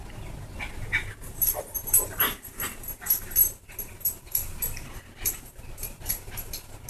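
Yorkshire terrier humping a blanket, whimpering and panting, with a quick run of light clicks from about a second in.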